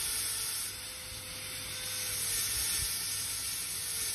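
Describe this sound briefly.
High-speed air-turbine dental handpiece running with a steady high hiss as a diamond chamfer bur cuts the chamfer finishing line around a model tooth.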